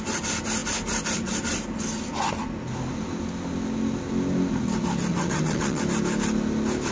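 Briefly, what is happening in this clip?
Fresh turmeric root grated by hand on a metal grater.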